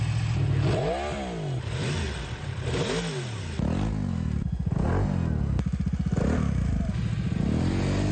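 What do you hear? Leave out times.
Vespa GTS250ie scooter's single-cylinder engine under hard acceleration.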